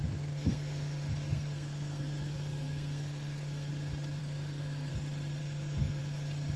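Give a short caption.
Toshiba Glacio two-door refrigerator running in its cooling cycle with the freezer back panel off: a steady low hum from the compressor and fan, while frost begins to form on the evaporator. A few soft thumps come through it.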